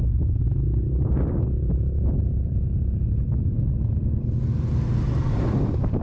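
ATV engine running with a heavy, steady low rumble and scattered knocks. A rushing hiss rises for about a second and a half near the end.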